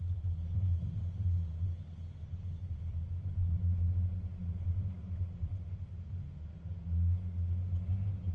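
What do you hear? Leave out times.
Low, steady rumble of a 2016 Toyota Tacoma TRD Sport 4x4 pickup, heard from inside the cab as it climbs a rough dirt trail.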